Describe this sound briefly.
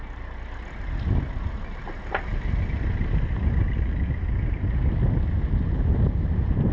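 Bicycle rolling over cobblestones, heard through a GoPro mounted on the bike: a steady low rumble with scattered rattles and knocks from the rough stones.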